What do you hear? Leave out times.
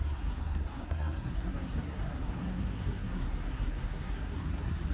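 City street traffic with a steady low rumble. Several vehicle engines rise in pitch as they pull away and accelerate past, one after another.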